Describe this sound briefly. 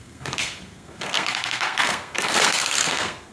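Rustling and crinkling handling noise in a run of irregular bursts.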